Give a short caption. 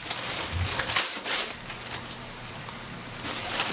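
White packing paper rustling and crinkling as it is pulled and handled out of a cardboard box, a continuous crackle with sharper crinkles throughout.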